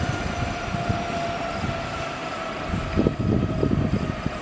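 Agusta A109E Power helicopter's twin turbine engines spooling down at shutdown with the main rotor still turning: a steady whine slowly falling in pitch. Gusty low rumbling comes in about three seconds in.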